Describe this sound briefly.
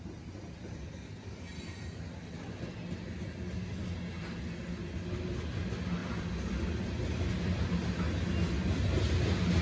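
CSX freight train's covered hopper cars rolling past close by.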